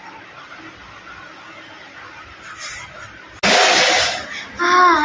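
A faint steady hiss. About three and a half seconds in comes a sudden loud burst of noise lasting under a second, then a child's voice speaking in a rising and falling tone near the end.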